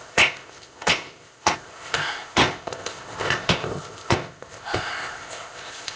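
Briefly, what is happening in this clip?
BMW E39 front door trim panel being pushed and struck by hand onto the door.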